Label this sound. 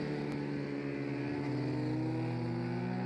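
motorcycle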